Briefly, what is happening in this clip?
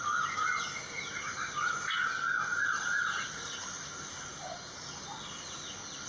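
Small birds calling: scattered short high chirps.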